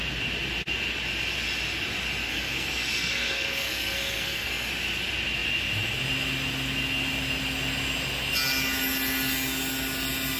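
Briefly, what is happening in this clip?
PADE CNC tenoning machine running its cutting program on a wooden rail: a steady machine din.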